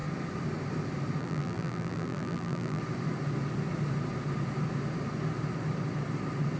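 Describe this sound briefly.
Steady in-cab running noise of a 2007 four-wheel-drive Dodge truck driving on a snow-covered road: engine and tyre noise with a constant low drone.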